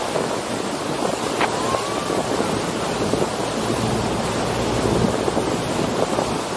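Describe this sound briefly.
Steady rushing of churning wake water behind a moving tour boat, mixed with wind on the microphone.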